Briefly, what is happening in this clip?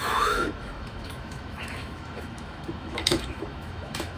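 A man breathing hard and snorting, his mouth burning from an extremely hot chili chip.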